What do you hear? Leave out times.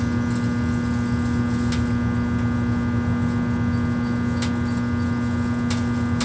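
A 1984 Kenmore microwave oven running, a steady electrical hum as it heats a Resolve stain stick.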